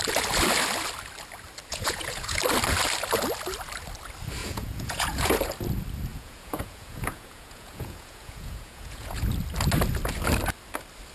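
Water splashing in several bursts as a hooked redfish thrashes at the surface beside a kayak while it is being landed, the last burst the loudest.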